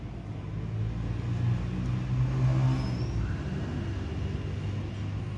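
A motor vehicle engine running with a low hum, growing louder toward the middle and then easing off slightly.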